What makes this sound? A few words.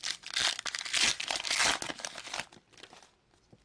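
card pack wrapper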